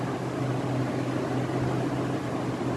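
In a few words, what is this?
hum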